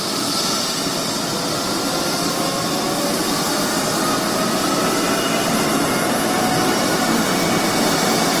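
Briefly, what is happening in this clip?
Helicopter turbine engine and main rotor running up with the aircraft still on the pad.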